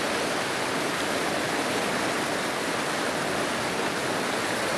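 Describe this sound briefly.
A river in flood, swollen and muddy, rushing past in a steady, even wash of moving water.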